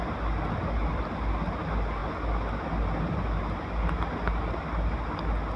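Steady background noise with a low, unevenly pulsing rumble, and one short click near the end.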